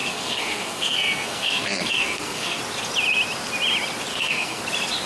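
Small birds chirping in the background, a long string of short high notes, over steady outdoor noise.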